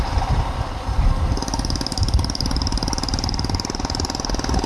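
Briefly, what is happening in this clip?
Motorcycle engine running as the bike is ridden, with a heavy low rumble throughout.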